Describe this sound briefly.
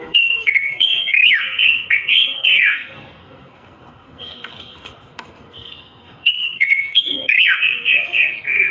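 Common bulbul singing.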